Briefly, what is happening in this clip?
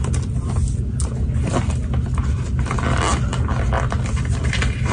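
Laces of black leather Dr. Martens 1460 boots being pulled loose through the metal eyelets: a string of short scratchy clicks and rasps, with a few longer zipping scrapes.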